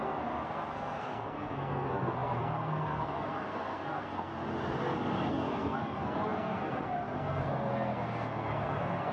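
Bomber-class stock car engines running around the oval, their drone swelling and fading every few seconds as cars pass, under a steady murmur of crowd voices.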